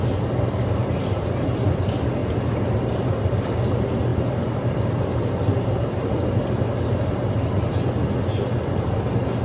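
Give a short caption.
Fish deep-frying in a skillet of hot oil: a steady sizzle and bubbling at an even level.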